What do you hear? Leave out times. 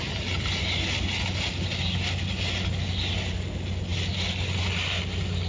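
Outdoor forest ambience: a steady high-pitched insect drone, with scattered faint clicks, rustles and short chirps over a low background hiss.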